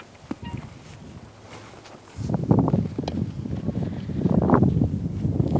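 Wind buffeting the microphone outdoors: a loud, uneven low rumble that sets in about two and a half seconds in, after a quieter stretch with a short hiss and a single click.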